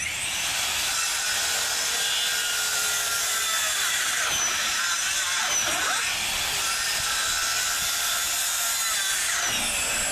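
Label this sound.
circular saw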